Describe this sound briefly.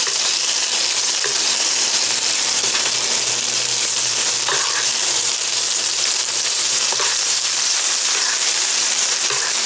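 Pork chops frying in hot oil in a frying pan, a steady sizzle.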